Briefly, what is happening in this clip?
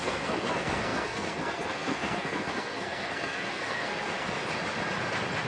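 Freight train cars rolling past close by: a steady, loud rumble and rattle of steel wheels on rail.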